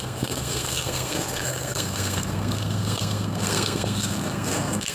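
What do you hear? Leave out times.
Hand pruning snips cutting through leafy saponaria stems: about six short, sharp clicks spaced irregularly, with faint rustling of the foliage. A faint steady low hum sits underneath.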